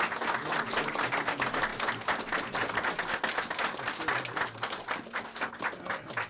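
Applause from a small group of people, hand claps that thin out to a few last claps and stop about a second before the end.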